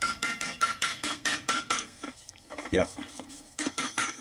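A quick, irregular run of sharp metallic clicks and clinks, several a second, from metal parts knocking against each other.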